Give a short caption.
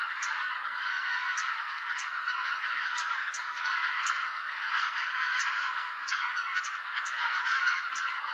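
A large flock of greater white-fronted geese calling without a break, many honks overlapping into a continuous clamour, as the geese come in to roost.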